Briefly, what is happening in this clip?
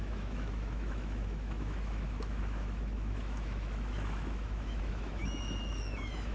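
Steady rush of wind and water from a boat under way, with wind buffeting the microphone.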